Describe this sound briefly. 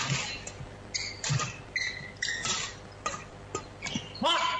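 Badminton rally in a hall.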